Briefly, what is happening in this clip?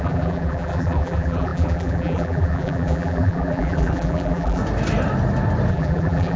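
Motorboat engine running steadily under way, with water rushing past the hull.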